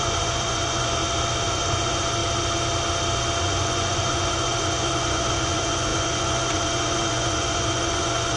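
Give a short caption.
Hoverboard hub motor, a brushless DC motor, spinning a homemade fan blade at high speed: a steady electric whine with several overtones over a rush of air.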